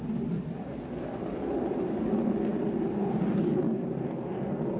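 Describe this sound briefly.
Jet noise from a Panavia Tornado's twin turbofan engines, loud and steady as the jet climbs away after a low pass.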